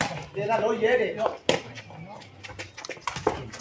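People talking, with several sharp cracks of the sepak takraw ball being kicked back and forth during a rally.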